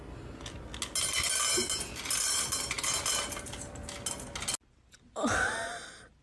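A clatter of hard objects clinking and knocking, with some ringing tones, for a few seconds. After an abrupt cut comes one short, voiced cry that bends in pitch.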